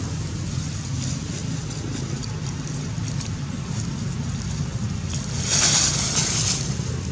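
Dry fallen leaves crackling and rustling briefly, about five and a half seconds in, as a monkey moves through the leaf litter, over a steady low rumble.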